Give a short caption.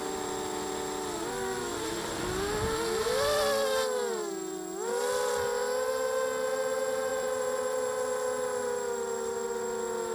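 ZMR 250 mini quadcopter's motors and propellers whining close up, several pitches drifting against each other as the throttle changes.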